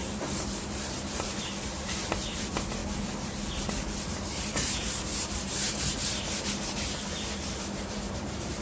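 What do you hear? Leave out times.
Handwriting: a writing tip scratching across a writing surface in many short strokes with brief pauses between them.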